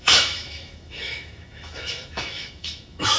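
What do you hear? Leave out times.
A man breathing hard in short puffs during burpee reps.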